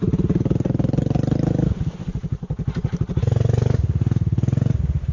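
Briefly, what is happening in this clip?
Honda ATV's single-cylinder four-stroke engine running as the quad is ridden through a flooded mud trail.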